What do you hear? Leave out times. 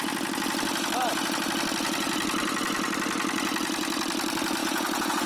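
Single-cylinder diesel engine of a two-wheel walk-behind tractor running at idle.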